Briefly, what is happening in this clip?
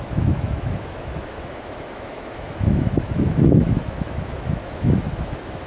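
Wind buffeting the microphone in irregular low gusts.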